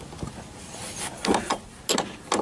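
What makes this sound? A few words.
spanner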